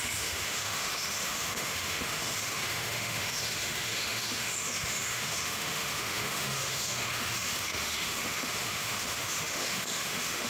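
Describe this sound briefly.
Corded electric pet clipper running steadily as it shaves a Pomeranian's coat.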